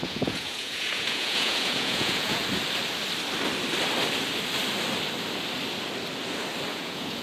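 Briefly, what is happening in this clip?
Sea waves breaking against a concrete seawall.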